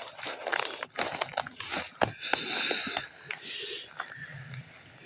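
Footsteps crunching and rustling through fallen leaf litter on a forest floor, an irregular run of crackles with sharp clicks among them.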